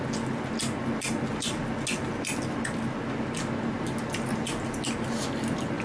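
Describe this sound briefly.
Scattered soft clicks and smacks of a person chewing jokbal (braised pig's trotters), over a faint steady hum.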